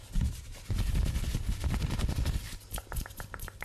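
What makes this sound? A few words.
microphone handling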